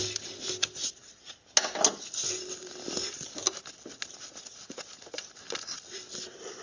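Irregular clicks of a ratcheting wrench on the camshaft position sensor's retaining bolt, then scraping and rustling as gloved hands work the sensor loose from the engine.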